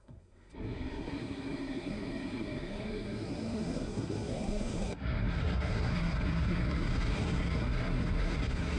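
Twin Yamaha 150 outboard motors running steadily as the boat gets underway. About four and a half seconds in, this gives way suddenly to a louder rush of wind and water as the boat runs at speed.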